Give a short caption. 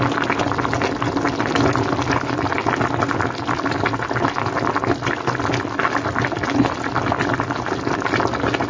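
Pot of salmon sinigang broth at a steady boil: a continuous, dense crackle of small bubbles popping at the surface.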